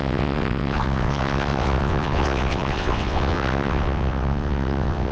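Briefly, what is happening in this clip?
Wind buffeting the microphone over small waves washing on the shore, with light splashing from wading in shallow water.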